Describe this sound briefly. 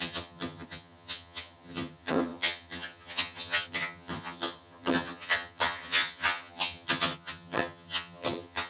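Plastic building-brick parts of a Mould King P90 set clicking and rattling as they are handled and snapped together, many short sharp clicks in quick irregular succession.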